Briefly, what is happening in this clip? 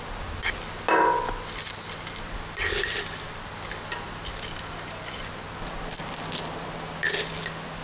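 Scattered clinks and taps of metal tongs and a spoon against a crepe griddle and glass topping jars.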